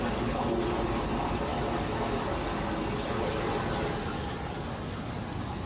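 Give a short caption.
Storm water gushing and churning in a street drain shaft under a displaced manhole cover, with the drain overloaded by a cloudburst.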